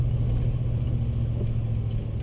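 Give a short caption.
Ford Raptor pickup's engine heard from inside the cab, a low steady drone as it drives a dirt trail.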